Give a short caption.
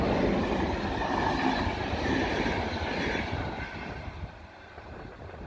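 Intercidades passenger train hauled by a CP Class 5600 electric locomotive passing close at speed, its wheels rumbling and clattering on the track.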